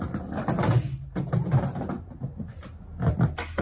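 Skateboard wheels rolling on a backyard ramp, a steady low rumble with scattered knocks of the board.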